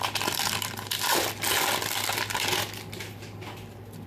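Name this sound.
card pack wrapper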